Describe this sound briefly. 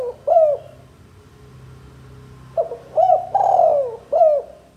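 Male spotted dove cooing.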